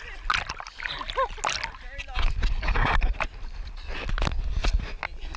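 Lake water sloshing and splashing around a camera held at the surface by a swimmer, with repeated sharp splashes and a heavy low rumble in the middle as water washes over the housing.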